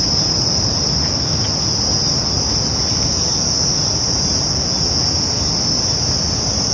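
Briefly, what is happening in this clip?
Steady high-pitched drone of insects over a low rumble.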